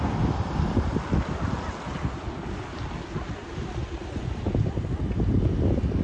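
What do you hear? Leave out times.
Wind buffeting an outdoor microphone.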